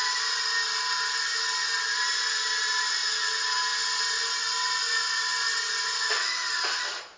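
Eachine Turbine QX70 micro quadcopter's tiny brushed motors and propellers giving a steady high-pitched whine in flight. The pitch wavers briefly near the end and the motors cut off as the quad comes down on the floor.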